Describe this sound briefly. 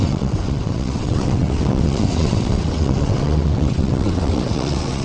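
Strong wind buffeting the microphone, over waves surging and breaking against a seawall.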